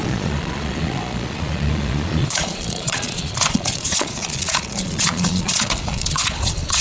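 A bundle of bamboo sticks whisking martabak batter in a plastic bucket, clacking sharply against the bucket in quick, irregular strokes from about two and a half seconds in. A low street rumble comes before it.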